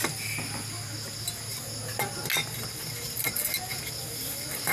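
Steady high-pitched insect drone over a low hum, broken by a handful of short sharp clicks and taps, the loudest about two and a half seconds in.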